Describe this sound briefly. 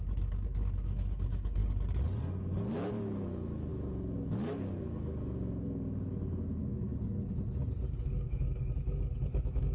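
Supercharged 410-cubic-inch stroker V8 of a 1998 Jeep Grand Cherokee, breathing through headers and a Flowmaster Series 50 muffler, idling with a heavy lope and revved in short, sharp throttle blips.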